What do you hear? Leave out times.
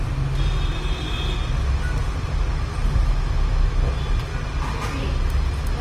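A steady low rumble in the background, with scattered small clicks and taps of hands and a screwdriver working the metal hinges of a laptop screen assembly.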